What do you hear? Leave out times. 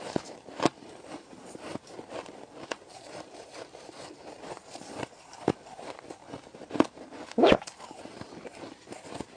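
Close-up biting and chewing of frost-coated foam ice: irregular crisp crunches and crackles, with a few sharp snaps.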